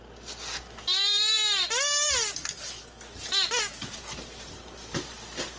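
Squeaky toy football being squeezed by a dog's bite, squeaking in pairs with a rising-then-falling pitch: two long squeaks about half a second in, then two short ones a little past halfway.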